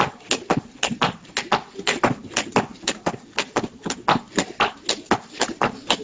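Rope skipping on paving slabs: the skipping rope slapping the slabs and trainers landing, in a quick, steady rhythm of sharp ticks, about three to four a second.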